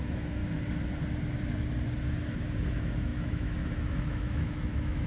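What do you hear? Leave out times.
Steady low rumble of outdoor background noise, with a faint constant hum running under it.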